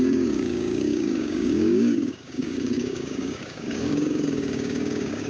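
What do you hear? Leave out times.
Dirt bike engine at low speed over rocky trail, the revs rising and falling with throttle and clutch and briefly dropping off now and then.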